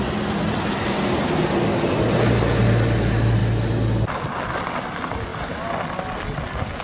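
A drone's propellers humming steadily overhead, mixed with wind rushing on the microphone; the sound drops away abruptly about four seconds in, leaving quieter outdoor noise.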